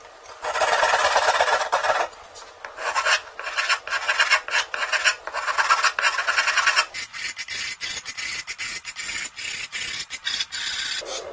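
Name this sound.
file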